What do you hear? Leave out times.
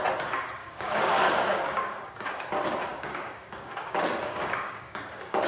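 Table-tennis rally: the celluloid ball clicking off rubber-faced bats and bouncing on the table in a steady back-and-forth rhythm of topspin returns, without a break.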